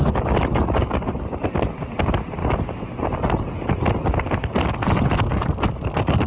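Storm-force gale wind buffeting the microphone in rapid, uneven gusts on the deck of a tall sailing ship at sea.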